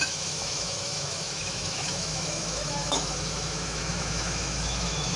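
Ground masala paste sizzling in oil in a steel kadhai, a steady frying hiss. A single sharp tap of metal is heard about halfway through.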